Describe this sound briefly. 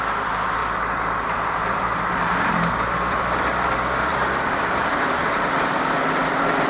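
Vehicle engine running while driving along a rough country road, with road and wind noise throughout.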